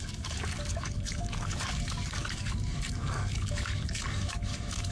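Bare hands scooping and splashing in muddy water in a hole: a quick run of small wet splashes and drips over a steady low rumble.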